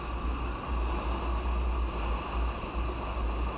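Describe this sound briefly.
Wind rushing and buffeting on the microphone of a moving motorcycle: a steady rush with an uneven low rumble, with the bike's road noise beneath.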